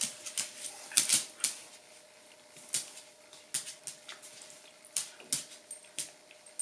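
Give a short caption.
A Shiba inu and a bull mastiff tussling over a rope toy on a hard floor: irregular clicks and rattles from their claws and metal chain collars, with a soft dog whimper now and then.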